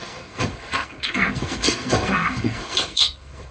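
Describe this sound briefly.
Scattered clicks, knocks and rustles of gold bars and tools being handled.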